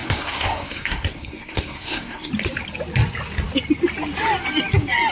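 Water splashing and slapping in a swimming pool as a swimmer paddles in a rubber inner tube, in irregular sharp splashes. Voices are heard in the background.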